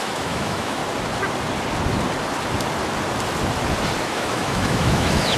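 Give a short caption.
Steady hiss of wind blowing through grass and reeds.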